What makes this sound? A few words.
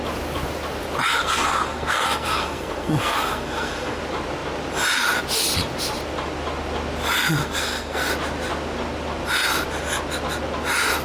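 breathing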